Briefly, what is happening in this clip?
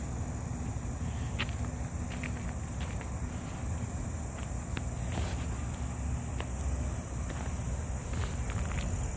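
Steady high-pitched drone of insects over a low outdoor rumble, with scattered light ticks and footsteps.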